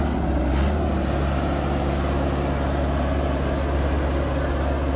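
Millat Massey Ferguson 385 tractor's diesel engine running steadily as the tractor moves off slowly.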